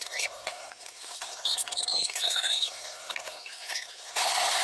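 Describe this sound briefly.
Cordless drill driving screws into an aluminum window frame in three main short bursts, its motor pitch rising and falling, with clicks and knocks of the aluminum profiles being handled in between.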